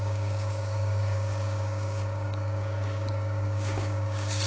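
Electric motor of a friction oil-testing machine running steadily with a low hum, spinning the test roller while abrasive paper is held against it to clean off a scuff mark. A scraping hiss rides on the hum and grows louder near the end.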